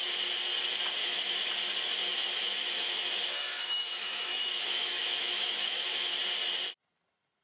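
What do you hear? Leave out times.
Electric woodworking power tool running at a constant speed: a steady whine over a loud hiss.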